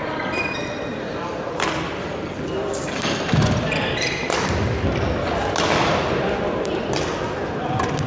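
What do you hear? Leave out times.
A badminton rally in a sports hall: a dozen or so sharp, faint racket strikes on the shuttlecock and a few low thuds of footfalls, over a steady murmur of voices from the hall.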